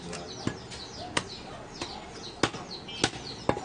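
Heavy butcher's knife chopping through goat meat and ribs onto a wooden log block: about seven sharp, irregularly spaced knocks.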